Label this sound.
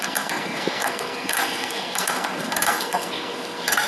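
lathe chuck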